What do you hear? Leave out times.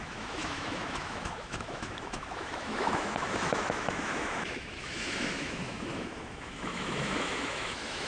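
Lake Baikal waves washing in slow swells.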